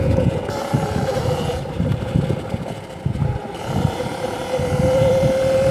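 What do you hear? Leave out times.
CZEM Drill One electric dirt bike riding, its motor whining at a steady high pitch over a rough low rumble.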